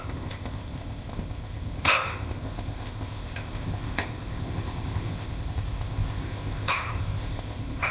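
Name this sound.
spoon and pot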